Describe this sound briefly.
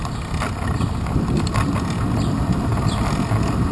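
Bicycle riding heard through a handlebar-mounted action camera: steady wind on the microphone and road rumble from the tyres.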